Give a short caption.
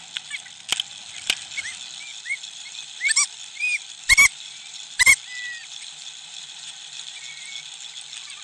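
Steady rushing hiss of a bicycle ride, wind and tyres on the microphone.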